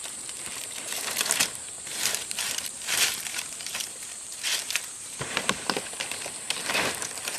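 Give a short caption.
Green palm leaves rustling and crinkling as they are handled and laid over a bamboo roof frame as thatch, in irregular bursts of crackling. A steady high-pitched whine runs behind.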